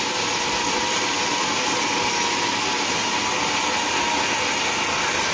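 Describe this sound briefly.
Sawmill blade cutting steadily through a large log with the machine running under it, an even, continuous rasping noise that does not let up.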